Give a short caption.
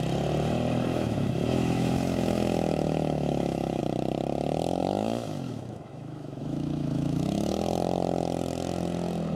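Triton 450 SuperMoto quad's engine revving up and falling back again and again as the quad slides on loose dirt.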